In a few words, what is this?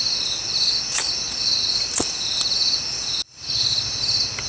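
rooster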